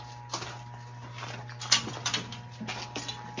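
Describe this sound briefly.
Footsteps on a floor littered with fallen plaster and debris.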